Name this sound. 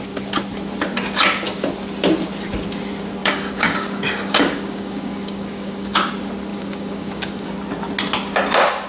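hand tool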